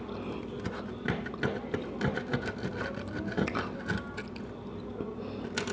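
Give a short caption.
A steak knife sawing back and forth through a breaded country fried steak, the blade scraping and clicking against the dish beneath in quick irregular strokes, with a few sharper clacks.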